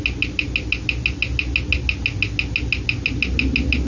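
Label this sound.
watch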